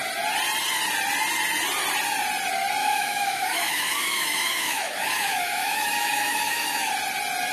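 GEPRC CineLog35 3.5-inch ducted FPV cinewhoop in flight, its brushless motors and props giving a loud buzzing whine whose pitch rises and falls constantly with the throttle. The pitch dips briefly about four and a half seconds in.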